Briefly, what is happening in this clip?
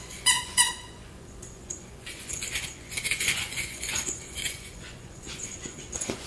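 Pug puppy playing with toys on a rug and in its pet bed: scattered scrabbling, rustling and bumping of paws and body.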